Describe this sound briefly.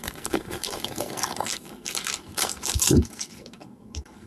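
Cardboard figure box handled and opened.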